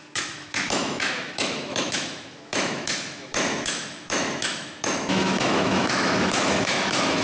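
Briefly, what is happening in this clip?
Three or four sledgehammers striking red-hot iron on an anvil in rapid rotation, hand-forging as a team to draw out the iron.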